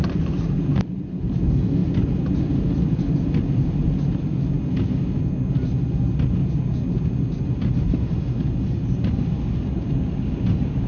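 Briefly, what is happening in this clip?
Road noise inside a moving car on a snow-covered road: a steady low rumble of engine and tyres.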